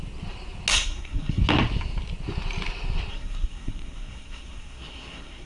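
Flush cutters snipping through a thin stainless steel axle rod: a sharp snap about half a second in, followed by a softer click.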